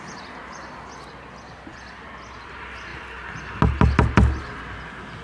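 Knuckles knocking on an office window, four quick raps in a row about three and a half seconds in.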